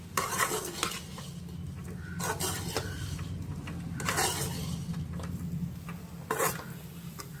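Metal ladle scraping and stirring fried elephant foot yam cubes in an aluminium kadai, in about five separate strokes over a steady low hum.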